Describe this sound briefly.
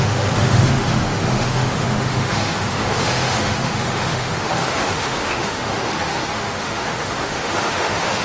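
Steady heavy rain falling on a flooded street.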